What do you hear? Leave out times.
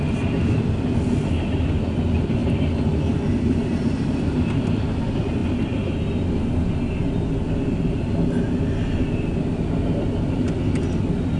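Double-stack intermodal freight cars rolling past.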